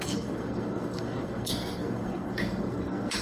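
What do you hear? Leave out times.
Metal forks clicking and scraping on dinner plates as two people eat macaroni goulash, with eating sounds. Scattered short clicks come at irregular intervals over a faint steady hum.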